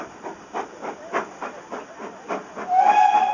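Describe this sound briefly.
Steam locomotive working hard at the head of a passenger train.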